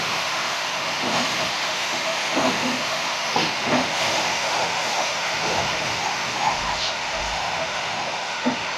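Onions and capsicum in tomato-and-soy sauce sizzling steadily in a nonstick frying pan while being stir-fried, with short scrapes and taps of the stirring spoon against the pan now and then.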